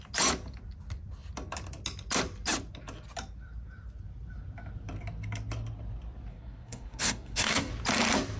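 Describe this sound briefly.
Cordless impact driver run in short bursts, tightening the front suspension and shock bolts on a lowered ATV. The bursts come in several runs, with a steady hum from the tool between some of them.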